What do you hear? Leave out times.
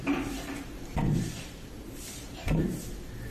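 Wheat-flour dough being pressed and worked by hand in a stainless steel bowl.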